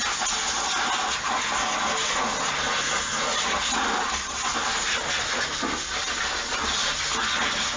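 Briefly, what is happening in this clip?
Compressed air hissing steadily from a long-nozzle blow gun, blasting dust and debris off the top of an engine.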